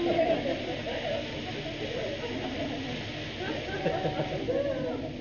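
Indistinct chatter of several people around a hibachi grill table, over a steady hiss of food sizzling on the hot griddle that fades about halfway through.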